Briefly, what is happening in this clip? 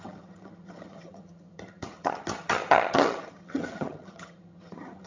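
Cardboard box being opened by hand.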